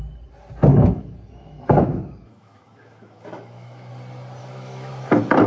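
Heavy rough-sawn wooden planks knocking as they are set down and shifted on a wooden tabletop: loud separate thunks about a second apart, then a quick double knock near the end. A low steady hum comes in about halfway through.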